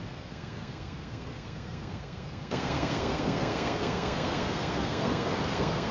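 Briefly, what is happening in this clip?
Steady rush of water from a small stream tumbling over rapids.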